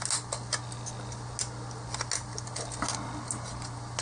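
Scattered small clicks and taps of pliers working on a car-stereo display circuit board and its metal display frame as they are pried apart, over a low steady hum.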